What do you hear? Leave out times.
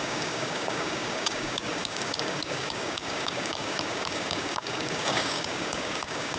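Steady rushing of a river under a run of sharp clicks and taps.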